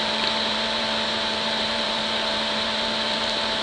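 A steady background hum with hiss, holding one level throughout, with a few constant tones in it and no other events.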